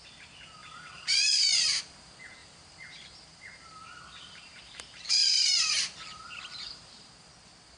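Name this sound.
oriole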